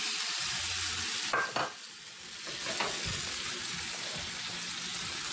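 Eggs, green chile strips and diced tomato sizzling in hot oil in a frying pan, a steady hiss, with two brief knocks about one and a half and two and a half seconds in.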